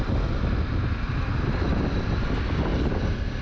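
Motorcycle riding along at a steady speed: wind rushing over the microphone over the engine's steady drone.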